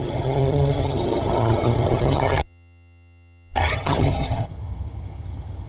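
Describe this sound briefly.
Stunt scooter wheels rolling on asphalt, the hum rising in pitch and loudness as the scooter approaches. After a short break.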